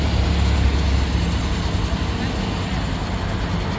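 Low, steady rumble of a motor vehicle engine with street noise, strongest in the first couple of seconds and easing off a little after.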